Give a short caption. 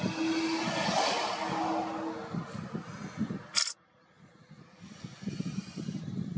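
Uneven low buffeting, like wind on the microphone.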